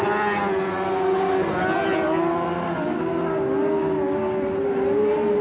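Engines of several small open-wheel dirt-track race cars running at speed during a race, their overlapping notes rising and falling as the cars go around the track.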